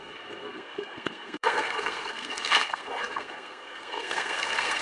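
Water splashing and sloshing around a sea kayak as it is capsized and rolled back upright, with the paddle sweeping through the water. The sound cuts out briefly about one and a half seconds in, then comes back louder with sharp splashes.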